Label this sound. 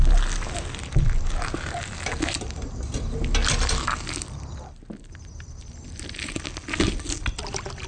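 liquid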